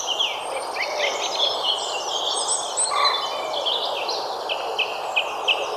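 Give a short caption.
Small wild birds singing and calling, many short high chirping phrases one after another, over a steady background hiss of ambient noise.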